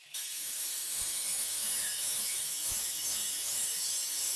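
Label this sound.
angle grinder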